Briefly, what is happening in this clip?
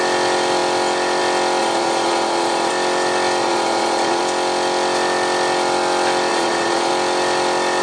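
Electric wood lathe running steadily with a chisel held against the spinning wooden handle.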